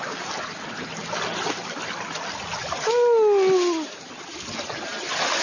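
River water splashing and sloshing right against the microphone. About three seconds in, a person's voice calls out once with a long falling pitch, the loudest sound.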